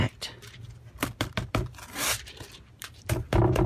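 Thin metallic transfer foil sheet crinkling and crackling as hands handle it and press it down onto an adhesive-sprayed paper page, in a series of short, sharp crackles with pauses between.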